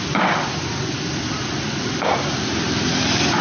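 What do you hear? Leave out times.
Heavy cleaver chopping raw pork ribs on a thick wooden chopping board.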